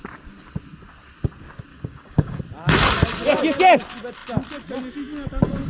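Footballs being kicked on a grass training pitch: a series of sharp, separate thuds of boot on ball, a second or so apart, the loudest one near the end. A shout of voices breaks in about two and a half seconds in.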